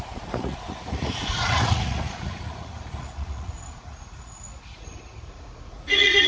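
Bus running along a highway: engine and road rumble with wind, a hiss of the air brakes about one and a half seconds in, then quieter running as it slows. A vehicle horn blares near the end.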